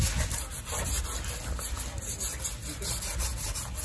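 A long knife slicing meat off a giant stingray, the blade rubbing and scraping through the flesh in short strokes over a low steady rumble.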